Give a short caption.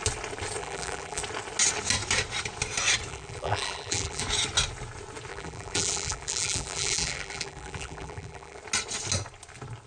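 Metal tongs stirring chunks of beef, mushrooms and onion in a large stainless steel pot, scraping and knocking against the pot at irregular moments, over a low sizzle of the food cooking.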